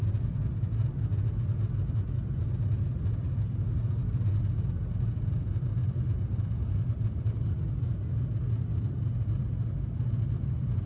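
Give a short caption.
Jet airliner cabin noise while the plane moves on the ground: a loud, steady low rumble of the engines and airflow heard from a seat over the wing, with no change in pitch.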